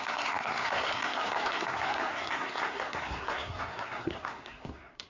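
Audience applauding, a dense patter of many hands clapping that thins out and fades away over the last two seconds or so, stopping just before the end.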